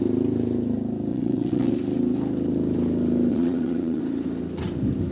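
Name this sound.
vehicle engine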